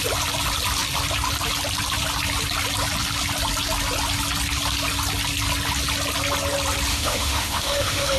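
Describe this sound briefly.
Bubbling water fountain: a steady trickling and splashing of falling water, with a faint steady low hum underneath.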